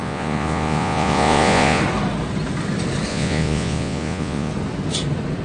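Road and engine noise heard inside a moving car, steady, swelling for about a second a second or so in, with a couple of faint clicks.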